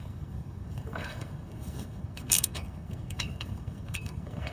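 A few short metallic clicks and a soft scrape from a spark plug socket and extension being worked by hand deep in the engine bay, threading a spark plug into the cylinder head of a Ford 302 V8.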